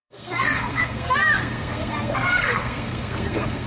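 Young children's voices: three short high-pitched calls, the loudest about one and a half seconds in, over a steady low hum.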